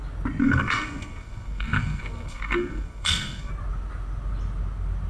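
A few faint clicks and light knocks, the sharpest about three seconds in, over a steady low hum.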